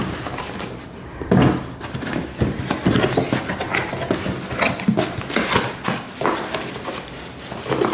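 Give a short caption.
Cardboard box and paper packaging being opened and handled: irregular rustling, scraping and tapping as the flaps are opened and paper inserts pulled out.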